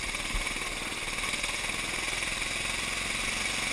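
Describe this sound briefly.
Racing kart's engine running at speed, heard from the kart itself.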